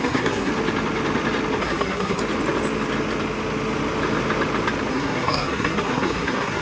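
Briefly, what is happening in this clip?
Heavy diesel engine of earthmoving machinery running steadily.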